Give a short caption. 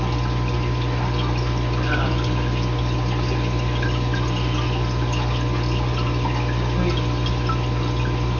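Aquarium filter running: a steady low hum with faint water trickling and dripping.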